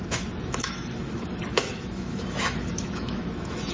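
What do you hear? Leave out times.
Eating sounds: wet chewing, sucking and lip smacks as braised meat is bitten off the bone, with sharp clicks scattered throughout over a steady low hum.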